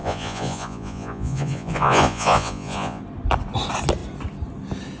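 Handling noise as an AirPods Pro charging case is taken out of its white cardboard box: fingers scraping and tapping on the box, with scattered clicks and knocks, the loudest a pair about one and a half seconds in.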